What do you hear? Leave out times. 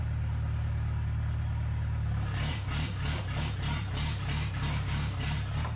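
Komatsu PC60-5 excavator's rebuilt diesel engine running at a steady idle.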